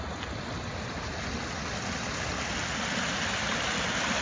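Small woodland stream swollen with storm runoff, rushing and tumbling over a low drop in white water. It is a steady rush that grows gradually louder.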